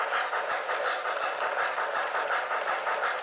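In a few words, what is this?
model train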